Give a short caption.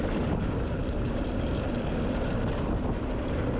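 Mountain bike rolling fast along a dirt trail: a steady rumble of the tyres on dirt, with wind buffeting the microphone.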